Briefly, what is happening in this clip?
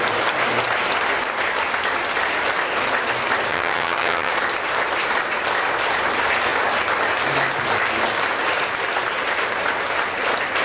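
A congregation applauding, a dense, steady round of clapping that keeps going without a break.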